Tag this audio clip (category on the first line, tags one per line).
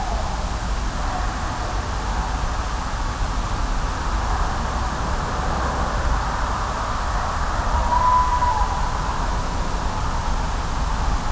Soundscapes > Nature
nature
alice-holt-forest
meadow
soundscape
field-recording
raspberry-pi
natural-soundscape
phenological-recording